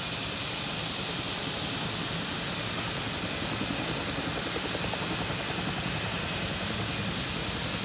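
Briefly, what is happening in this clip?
Aircraft turbine engine running steadily and loudly: a constant high whine over a broad rush that does not rise or fall.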